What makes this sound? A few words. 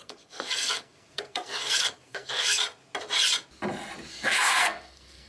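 hand saw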